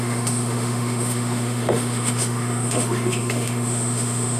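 Spoons clicking and knocking against a clear plastic food container: a handful of light, irregular clicks, the sharpest about two seconds in, over a steady low electrical hum.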